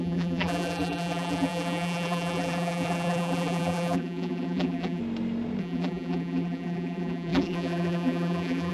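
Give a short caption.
A compact excavator's diesel engine running under load.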